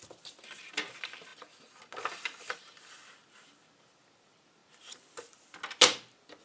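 Cardstock being shuffled and slid into place on a Stampin' Up! paper trimmer. About five and a half seconds in, the blade housing clicks down sharply, and a short rasp follows as it slides along to cut the sheet.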